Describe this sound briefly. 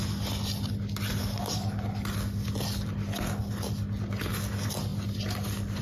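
A spoon stirring stiff cookie dough in a plastic mixing bowl: irregular scraping and knocking against the bowl, over a steady low hum.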